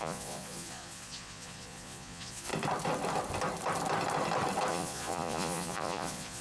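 Seafood pajeon sizzling in oil in a frying pan over a gas burner. From about two and a half seconds in, a louder stretch of clattering and clicks lasts a few seconds as the pan is moved about.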